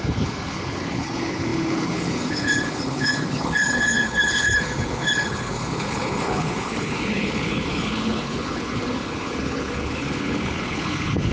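A government bus's diesel engine running as the bus passes close, with its brakes squealing on and off in a high pitch for a few seconds around the middle of its pass. A pickup truck's engine follows.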